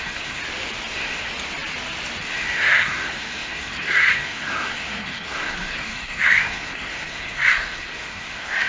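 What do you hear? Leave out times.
A bird calling.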